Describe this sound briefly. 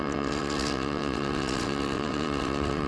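Steady electrical hum made of several unchanging tones inside the driver's cab of a Keihin-Tohoku/Negishi Line E233-series electric commuter train rolling slowly along the track, with a few light clicks.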